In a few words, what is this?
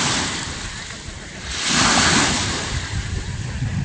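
waves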